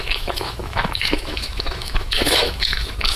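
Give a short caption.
Close-miked eating sounds: a person chewing and biting into braised fish, with frequent short crunches, clicks and smacks from the mouth. A steady low hum runs underneath.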